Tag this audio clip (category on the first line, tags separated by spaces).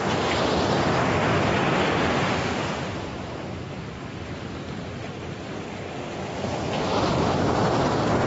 Soundscapes > Nature
seaside water soundscape wind natural portugal nature loop ambience waves relaxation saomiguel environmental ocean fieldrecording coastal shore sea azores foam praiadosmoinhos beach sand stereo marine surf